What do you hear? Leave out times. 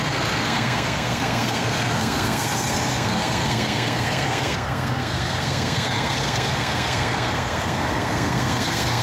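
Light rain and gusty wind.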